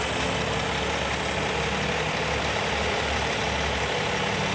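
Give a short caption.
Scania R480 truck's straight-six diesel idling steadily while its JOAB hooklift arm is lowered on the truck's hydraulics.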